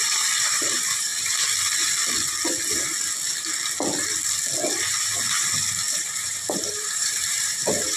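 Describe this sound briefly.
Sliced onions sizzling in hot oil in an aluminium kadhai, frying toward light brown, with a wooden spatula scraping and knocking against the pan as they are stirred.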